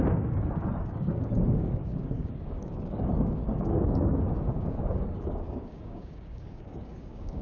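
A low rumble of thunder over a steady hiss of rain, swelling about three to four seconds in and then fading.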